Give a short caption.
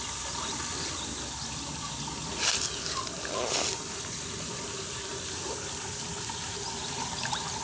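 Steady trickling of water at a fish pond.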